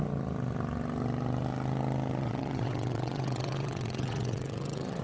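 Motorcycle engine running loud, its pitch dipping in the first second and then holding steady.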